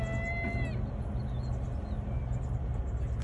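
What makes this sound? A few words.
rhino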